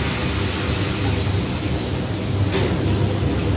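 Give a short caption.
Turmeric-coated bhangon fish pieces frying in hot oil in a steel kadai. A few clinks of a metal spatula on steel come first.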